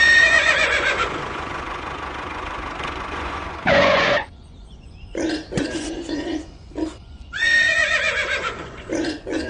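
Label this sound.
horse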